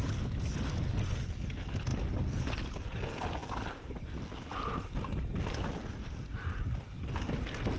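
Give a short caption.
Wind rushing over an action camera's microphone during a fast mountain-bike descent on dirt singletrack, a heavy steady rumble. Through it come irregular knocks and rattles from the Yeti SB150 full-suspension bike's chain and frame as its tyres hit bumps and rocks.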